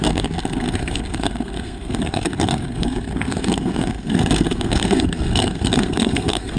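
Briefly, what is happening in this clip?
Mountain bike rolling fast over a rough dirt and rock trail: tyres on gravel and stone under a constant clatter of small knocks and rattles, with wind rumbling on the microphone.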